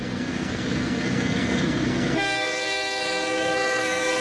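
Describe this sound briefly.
Freight cars rolling past in a steady low rumble with clickety-clack.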